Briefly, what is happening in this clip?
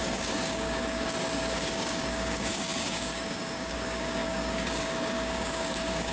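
Bagless upright vacuum cleaner running on its hose with a steady whine, sucking up small crunchy bits.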